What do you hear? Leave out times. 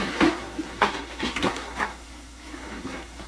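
Stiff plastic costume panels knocking and rustling as they are handled and pulled into place.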